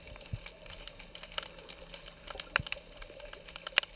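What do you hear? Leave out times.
Underwater sea ambience: a steady hiss with scattered sharp clicks.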